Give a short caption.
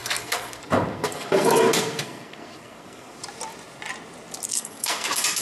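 Loose coins clinking and jingling as a handful of change is fumbled: a run of small metallic clicks.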